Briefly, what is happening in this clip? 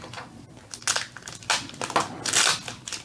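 Foil wrapper of a 2019 Panini Chronicles baseball card pack crinkling and tearing as it is lifted from the hobby box and ripped open by hand: faint, irregular crackles and short rips in several clusters.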